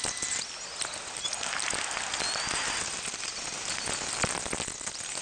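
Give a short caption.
Steady crackling hiss, mostly high-pitched.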